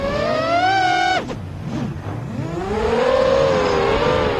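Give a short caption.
FPV racing quadcopter's brushless motors whining, the pitch rising and falling continuously with the throttle.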